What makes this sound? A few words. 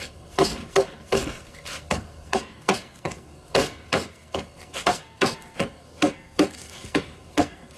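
rubber mallet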